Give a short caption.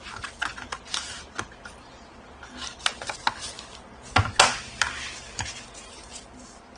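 A laptop's bottom cover being pried off: a thin opening tool worked around its edge makes irregular sharp clicks and cracks as the cover's clips let go, with short scraping sounds in between.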